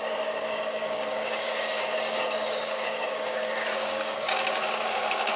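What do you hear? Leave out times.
Band saw running and cutting through a round solid-wood log in several passes, the blade's cutting noise swelling and easing as the wood is fed.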